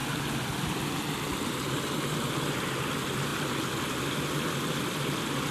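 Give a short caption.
Creek water rushing and splashing over small rock ledges in a shallow riffle, a steady, even rush.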